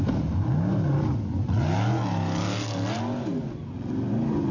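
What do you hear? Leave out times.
Racing jet boat's engine running hard, its pitch sweeping up and down again and again as the throttle is worked through rapids.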